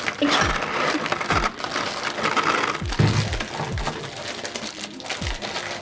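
Plastic wrapping on gingerbread house kits crinkling and crackling as it is torn open by hand, with cardboard packaging rustling, scissors cutting and a few dull knocks on the table.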